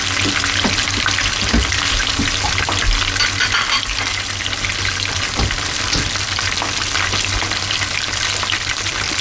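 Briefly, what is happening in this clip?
Small Japanese surf smelt (chika) deep-frying in hot oil without batter: a dense, steady crackle and sizzle.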